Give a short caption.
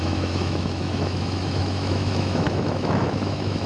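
A road vehicle's engine runs steadily as it drives along, heard from on board with road and wind noise.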